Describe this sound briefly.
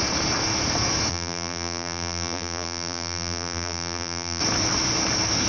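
Steady high-pitched chorus of insects droning without a break, with a faint low hum beneath and a few faint ticks.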